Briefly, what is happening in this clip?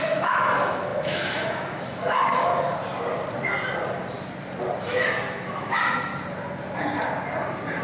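Dogs barking in a shelter kennel.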